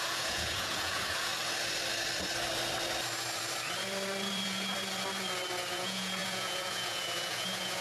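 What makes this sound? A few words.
orbital sander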